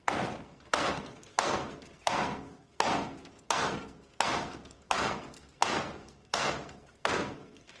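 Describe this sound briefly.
Hammer strikes on a wooden framing board, driving a tight-fitting board into place in a wall frame. A few scattered knocks come first.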